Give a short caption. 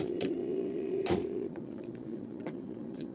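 Scattered sharp metal clicks and taps as a small screwdriver pries the gear plate off a Barient 28 winch's gearbox, working it loose evenly.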